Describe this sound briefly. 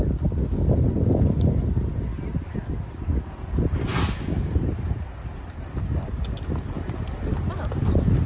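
Hoofbeats of a pony cantering on a soft all-weather arena surface, over a steady low rumble.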